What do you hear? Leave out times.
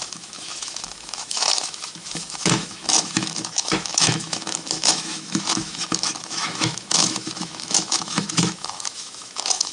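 MF8 Gigaminx plastic puzzle pieces clicking and clattering as its faces are twisted in quick runs of turns.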